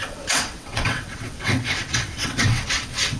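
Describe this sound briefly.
Hands working on a mini lathe's steel parts: a string of short metal clicks, knocks and scrapes, with a few short pauses.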